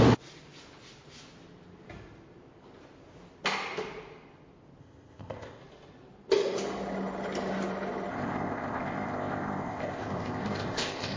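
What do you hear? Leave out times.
A Sutton shoe finishing machine runs loudly while the edge of a shoe sole is sanded on its wheels, the high rasp of the sole on the wheel coming and going.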